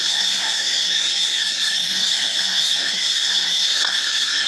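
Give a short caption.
A steady, unbroken high-pitched chorus of insects, with a few faint ticks.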